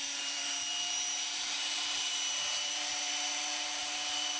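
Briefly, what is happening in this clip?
Vintage electric right-angle drill: a few handling clicks.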